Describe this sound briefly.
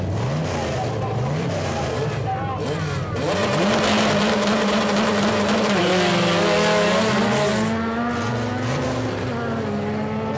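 Small four-cylinder Fiat 147 drag cars revving repeatedly at the line.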